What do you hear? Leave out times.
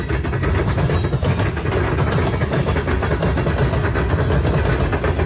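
Mixed freight train cars rolling past close by at speed: steel wheels rumbling and clicking over the rails.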